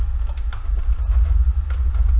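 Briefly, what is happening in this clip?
Typing on a computer keyboard: irregular keystrokes in uneven spells, over a steady low hum.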